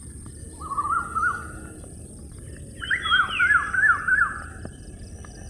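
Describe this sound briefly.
House sparrows chirping.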